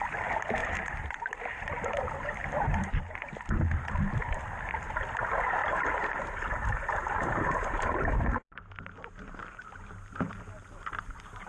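Water sloshing and splashing around a GoPro in its housing while snorkeling at the surface, with small clicks and a few heavy low thumps. About two-thirds of the way in it cuts off suddenly to a quieter, muffled underwater hiss.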